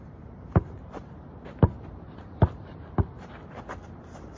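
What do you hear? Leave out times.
Basketball dribbled on bare dirt and grass.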